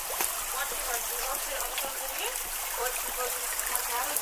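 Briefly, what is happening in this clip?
Water running steadily in a small stone irrigation channel beside a cobbled street, an even rushing trickle.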